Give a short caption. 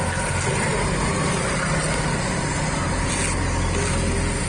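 A motor vehicle engine running and fading away over a steady low outdoor rumble.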